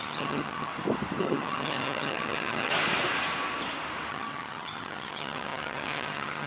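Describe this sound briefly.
Outdoor ambience: a steady hiss of wind and distant traffic, with small birds chirping now and then. A few louder gusts or rumbles rise over it.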